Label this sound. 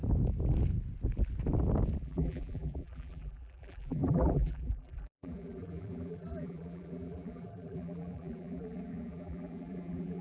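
wind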